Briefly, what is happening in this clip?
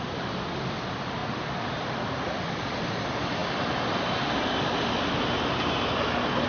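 Steady road traffic noise of cars and SUVs driving past on a wide road, an even rushing sound that holds at a constant level.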